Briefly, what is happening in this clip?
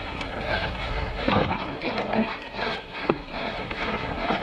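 Mountain bike riding down a steep, rough, rocky trail: a constant clatter of tyres and bike knocking over rock, with steady wind noise on the microphone.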